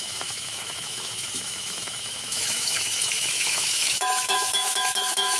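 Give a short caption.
Food sizzling in a hot pan.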